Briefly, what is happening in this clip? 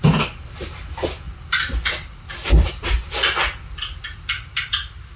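Someone rummaging for a small screwdriver: scattered light clicks and knocks of items being moved about.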